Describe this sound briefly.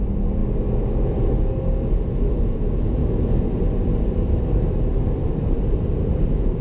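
2016 Subaru WRX STI's 2.5-litre turbocharged boxer four-cylinder driven hard, heard from inside the cabin along with road rumble.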